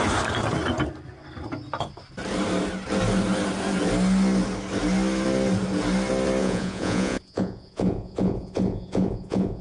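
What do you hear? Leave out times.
A loud rough noise.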